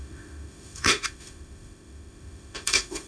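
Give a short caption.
Hand pruning shears snipping through the woody stems of panicle hydrangea seedlings.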